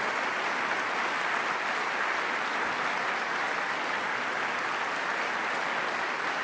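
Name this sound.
applause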